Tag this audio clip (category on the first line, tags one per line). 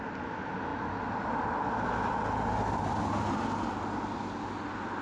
Soundscapes > Urban
Car
Drive-by
field-recording